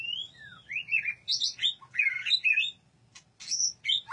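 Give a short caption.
Caged white-rumped shama (murai batu) singing a fast, varied run of whistled phrases and chirps.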